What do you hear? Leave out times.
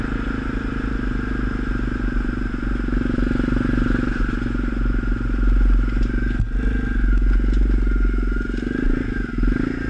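Pit bike's small single-cylinder engine running at a steady cruise while ridden along a woodland track.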